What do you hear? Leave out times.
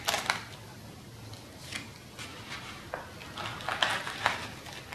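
Pages of a spiral-bound sketchbook turned by hand.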